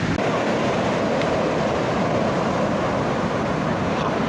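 Heavy surf breaking and washing through whitewater: a steady, dense rush of noise.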